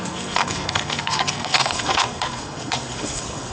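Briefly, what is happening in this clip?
Irregular sharp clicks and light rustling from two leashed dogs moving about and sniffing on grass: collar tags and leash hardware jingling as the leash is handled. A low steady hum runs behind.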